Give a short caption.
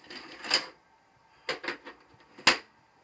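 Plastic clicks and knocks of a VHS cassette being handled at an Emerson VCR.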